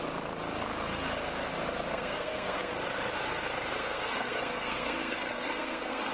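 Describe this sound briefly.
Air-ambulance helicopter running at power and lifting off.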